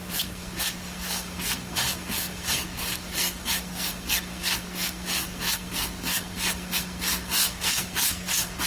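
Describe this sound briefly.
Paintbrush scrubbing back and forth over canvas in quick crisscross strokes, laying a thin acrylic glaze.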